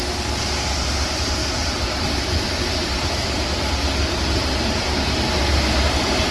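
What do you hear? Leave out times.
Trains running through a railway station. An SRT high-speed train's running noise builds up steadily.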